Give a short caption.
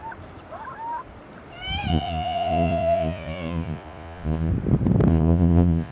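A person's drawn-out vocal calls.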